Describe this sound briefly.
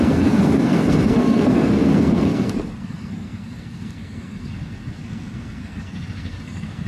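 Narrow-gauge steam locomotive Britomart, a Hunslet quarry saddle tank, running past with its train of wagons, growing louder as it nears, with clicks from the wheels on the track.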